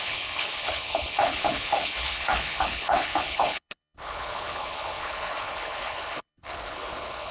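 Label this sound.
frying pan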